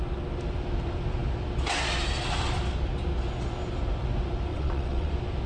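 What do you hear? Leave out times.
Steady machinery hum of a power-plant equipment room, with a held tone over a low drone.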